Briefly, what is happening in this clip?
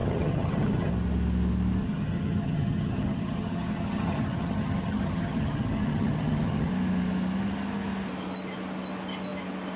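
Heavy diesel earthmoving machines working: the steady engine drone of a Caterpillar hydraulic excavator and Bell articulated dump trucks.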